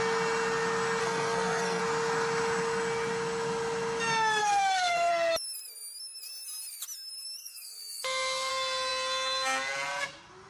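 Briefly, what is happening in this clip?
Router in a Bosch router table switched on and spinning up to a steady high-pitched whine. Its pitch drops as a strip of molding is fed through the bit and cut.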